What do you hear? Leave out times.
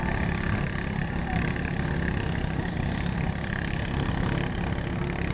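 Several lawn mower engines running together in a steady din.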